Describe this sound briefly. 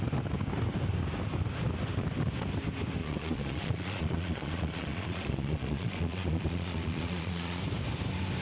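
Steady rushing wind buffeting the phone's microphone from a moving vehicle, mixed with road noise and a faint low engine hum.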